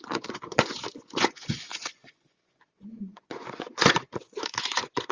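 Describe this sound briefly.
Cardboard trading-card boxes being torn open and foil card packs crinkling as they are handled: irregular bursts of tearing and rustling with short pauses.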